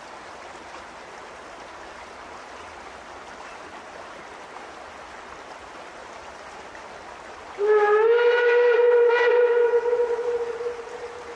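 Whistle of WW&F #9, a two-foot-gauge steam locomotive, blown in one long blast about three seconds long; its pitch rises slightly as it opens, then it fades away.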